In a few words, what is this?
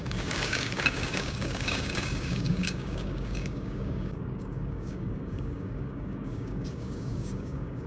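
chip bag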